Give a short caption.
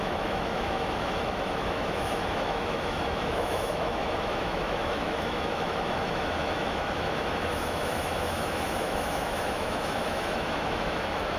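Interior of a TTC Bombardier T1 subway car running through a tunnel: a steady, loud rumble of wheels on rail and running gear, with a faint whine.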